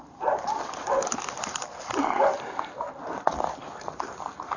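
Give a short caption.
A cornered feral dog vocalizing in short irregular bursts, barks and whines, as it is prodded from its hiding spot with a catch pole, with scattered knocks.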